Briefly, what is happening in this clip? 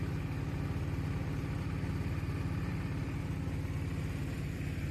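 Engines of a small water-well drilling rig running steadily at a fast idle: a loud, even engine sound with a low throb that pulses unevenly.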